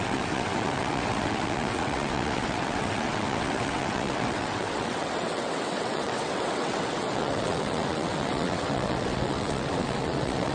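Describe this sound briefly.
Shallow rocky river running over stones: a steady rush of water.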